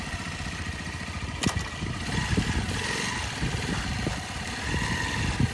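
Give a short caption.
Small dual-sport motorcycle engine running steadily.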